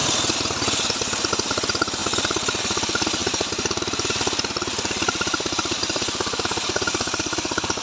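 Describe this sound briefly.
Home-built mobile circular sawmill running steadily while its large circular blade rips lengthwise through a mahogany log.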